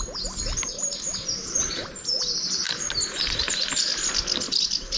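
Small songbirds chirping and twittering in the background, with one sharp click a little under three seconds in.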